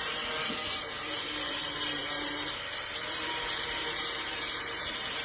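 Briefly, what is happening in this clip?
Angle grinder cutting the wire mesh of a nesting box.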